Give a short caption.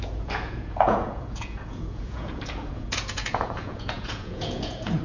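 Room sound.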